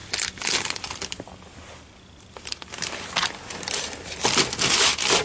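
Clear plastic bag crinkling as it is handled, with a brief lull about two seconds in before the crinkling starts again.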